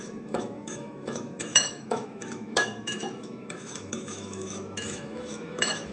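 Spoon stirring a dry flour mixture in a glass bowl, tapping and scraping against the glass in repeated sharp clinks, about two to three a second, a few of them louder in the middle.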